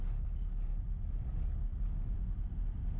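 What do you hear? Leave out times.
Vehicle driving on an unsealed road.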